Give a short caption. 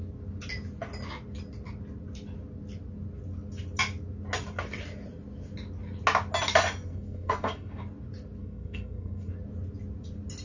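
Metal spoons and chopsticks clinking and scraping against ceramic bowls, plates and a pot in irregular taps while a meal is eaten.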